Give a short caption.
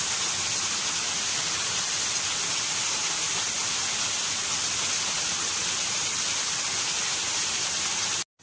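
Waterfall: a steady rush of falling water splashing onto rock.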